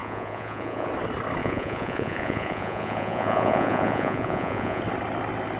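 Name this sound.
helicopter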